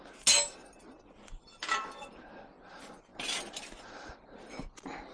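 Pieces of scrap metal clanking and clinking together as they are handled and dropped onto a pile. The loudest, sharpest clank comes about half a second in, followed by two more ringing clanks and several smaller knocks.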